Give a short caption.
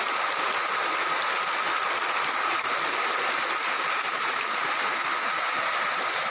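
Heavy rain pouring steadily as one dense, even hiss, with a steady high-pitched tone running through it.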